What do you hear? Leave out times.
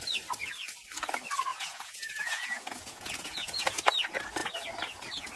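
Chickens clucking softly while feeding at a flock feeder, with scattered pecking taps.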